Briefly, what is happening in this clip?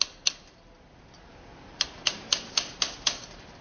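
Hammer striking a brass punch set against a CV joint's inner race, knocking it over to free the ball bearings.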